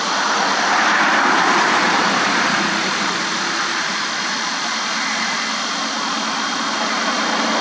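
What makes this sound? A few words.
vehicle engine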